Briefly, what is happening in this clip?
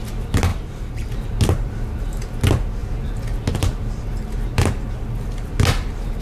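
Hard plastic trading-card cases clacking against one another as a stack of encased cards is flipped through, one card at a time.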